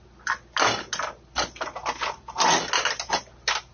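Plastic measuring cups clattering and clicking together as they are picked up and sorted, a quick irregular run of rattles that is loudest about two and a half seconds in.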